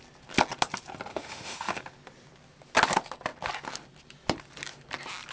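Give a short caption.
Danner Mountain Light hiking boots stomping on and crushing drinking cups: irregular crunching and crackling in clusters, with a few sharper, louder crunches.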